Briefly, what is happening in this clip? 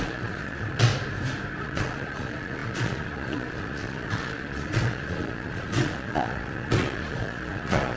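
Hands folding and turning wet, high-hydration dough in an oiled stainless steel bowl on a scale, giving a scattering of irregular soft slaps and knocks.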